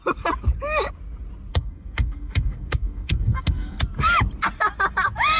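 Young women laughing hysterically in a car, breaking into high-pitched shrieks near the end. In the middle there is a run of about six sharp smacks, roughly two a second.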